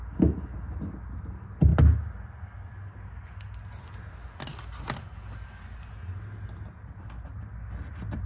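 Metal pliers and a small pry tool clicking and clinking against plastic push rivets in a car's wheel-arch molding as the rivets are pried out. A scattering of short, sharp clicks, the loudest a little over one and a half seconds in.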